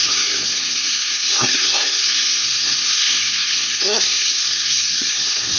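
Battered fruit deep-frying in a pot of hot oil: a steady sizzle.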